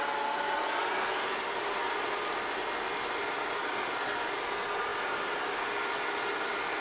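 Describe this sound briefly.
Yanmar tractor's diesel engine running steadily under way, heard from inside the cab.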